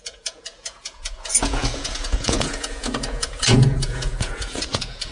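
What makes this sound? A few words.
clockwork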